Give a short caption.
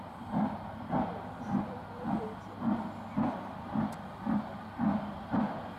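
Steam locomotive working a train.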